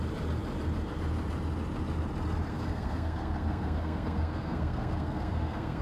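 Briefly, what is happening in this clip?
Common-rail diesel engine of a John Deere 5075E tractor and its mounted combine-harvester machinery running steadily while harvesting wheat, a loud continuous low drone.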